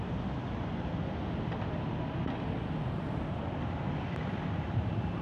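Steady city street traffic noise: cars and a bus passing close by.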